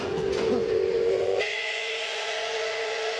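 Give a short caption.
Steam whistle of the L-class steam locomotive L-3095 blowing one long blast of several tones over a hiss of steam.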